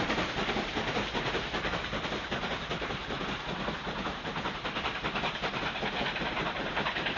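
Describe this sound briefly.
Victorian Railways steam locomotives working hard up a steep 1 in 50 grade, with rapid, heavy exhaust chuffs. The carriage wheels clatter over the rail joints as the train passes.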